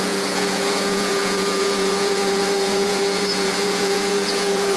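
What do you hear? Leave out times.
2007 MultiCam 5205 CNC router spindle running steadily as it cuts grooves into a sheet. It makes a steady hum with higher whining tones above it, over the rushing hiss of dust-collection suction at the dust shoe.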